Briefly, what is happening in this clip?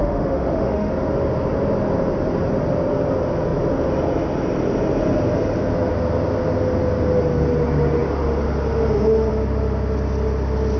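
Huddig 1260c backhoe loader's Cummins diesel engine and hydraulics running steadily.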